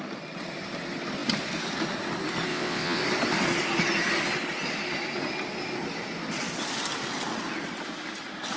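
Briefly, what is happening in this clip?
Modified Power Wheels ride-on toy cars driving over concrete.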